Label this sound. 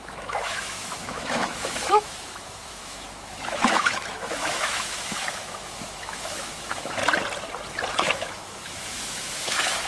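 water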